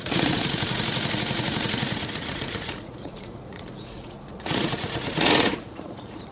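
Industrial heavy-duty sewing machine stitching through thick camouflage fabric in rapid, even runs of stitches: a long run of about two and a half seconds, then a shorter burst around four and a half seconds in.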